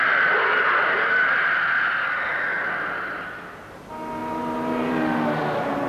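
Film soundtrack effects. A hissing, whistling wash fades away over about four seconds. Then a sustained tone of several pitches sounds together for under two seconds, sliding slightly before it stops.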